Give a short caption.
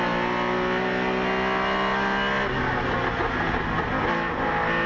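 Porsche 911 RSR race car's flat-six engine heard from inside the car, pulling hard under load. Its pitch climbs and drops sharply at each gear change, several times over.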